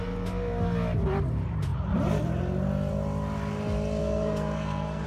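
Drift car's engine held at high revs as it slides around the track, its pitch dipping and then climbing again about two seconds in.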